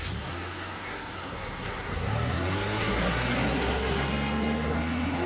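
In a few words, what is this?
minivan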